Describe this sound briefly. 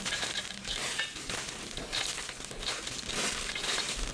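Hands crushing and crumbling chunks of gym chalk: dense, crunchy crackling.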